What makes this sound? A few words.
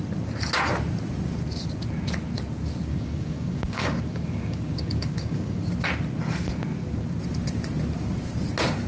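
paper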